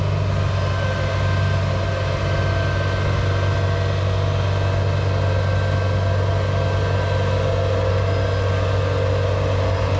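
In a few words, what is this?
combine harvester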